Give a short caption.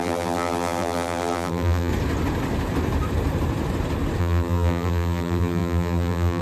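Mahindra Arjun Novo 605 DI tractor's four-cylinder diesel engine running under load, driving a Gahir Nippy 45 mini combine harvester attachment as it cuts and threshes ripe paddy.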